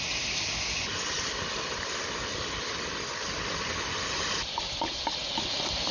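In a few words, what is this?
mortar and pestle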